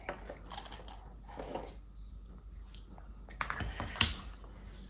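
Plastic toys and pieces being handled on a tabletop: scattered light clicks and taps, with one sharper click about four seconds in.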